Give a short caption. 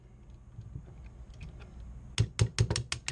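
Small hammer tapping a punch to drive the rear receiver pin out of a Ruger .44 Magnum Carbine's receiver.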